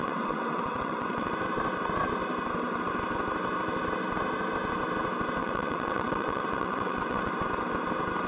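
Motorcycle engine running at a steady speed, its note holding unchanged without revving up or down.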